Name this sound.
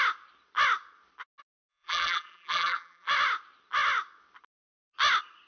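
crow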